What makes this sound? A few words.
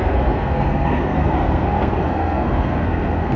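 train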